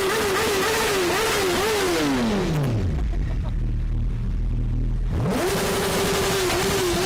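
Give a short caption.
Sport motorcycle engine revved hard and repeatedly, the throttle blipped again and again so the pitch climbs and falls in quick succession, very loud and echoing in a garage.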